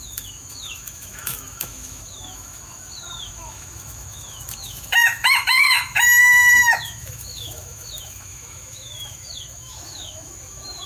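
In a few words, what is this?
rooster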